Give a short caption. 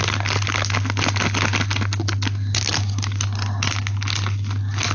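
Plastic packaging crinkling and rustling as it is handled.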